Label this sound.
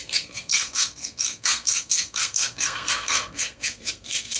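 scrubbing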